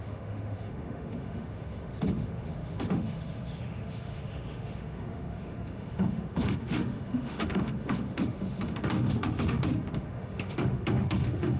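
Door glass and its metal sash knocking and clattering against a pickup door's frame and window rollers as it is lowered in and slid into place. Two single knocks early, then a quick run of clunks and rattles through the second half.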